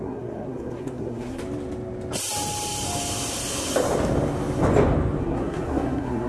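A stopped electric commuter train's steady electrical hum, broken by a sudden loud hiss of released compressed air lasting about a second and a half. The sliding passenger doors then move, with two louder bumps.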